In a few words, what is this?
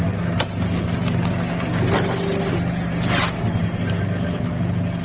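packing machine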